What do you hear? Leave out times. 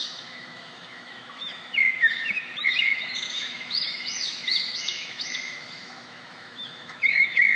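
Several small birds chirping in quick runs of short, high notes, one run after another with brief lulls between.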